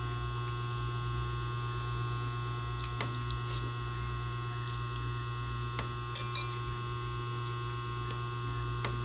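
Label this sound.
spoon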